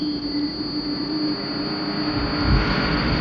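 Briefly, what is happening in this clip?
Eerie drone of several steady held tones.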